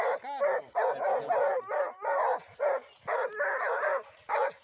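Hunting dogs barking rapidly and excitedly, about two to three barks a second, with a short rising-and-falling whine about half a second in.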